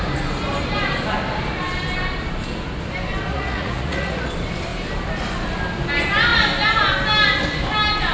in the Station hall, Station broadcast messages, Sony PCM D50 + Soundman OKM II